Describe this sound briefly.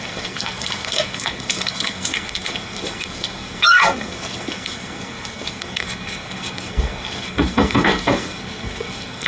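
Three-week-old golden retriever puppies whimpering and squealing as they play.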